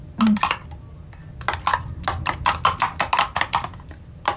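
A metal spoon clicking rapidly against the side of a glass measuring jug while stirring a sauce. The taps come in quick runs: a short one just after the start, a longer one in the middle, and a few more near the end.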